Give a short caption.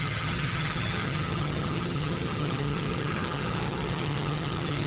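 Steady road traffic noise from a moving vehicle, with engines rumbling and passing cars and motorcycles, heard continuously at a fairly even level.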